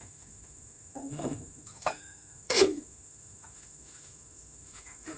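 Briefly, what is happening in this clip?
Steady high-pitched chorus of crickets, with irregular clicks, knocks and scrapes of utensils against cookware and dishes while food is served.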